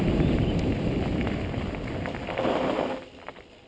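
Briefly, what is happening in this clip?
Mountain bike running fast down a gravel road.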